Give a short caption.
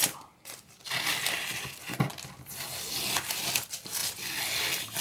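Green painter's tape being peeled off the edges of a sheet of watercolour paper, a ripping, crinkling sound in several long pulls with short pauses between.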